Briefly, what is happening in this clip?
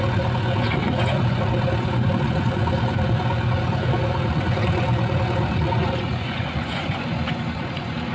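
JCB 3DX backhoe loader's diesel engine running steadily.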